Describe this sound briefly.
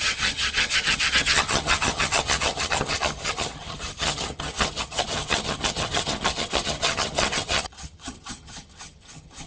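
Bristle brushes scrubbing the old leather panel of a fireplace bellows.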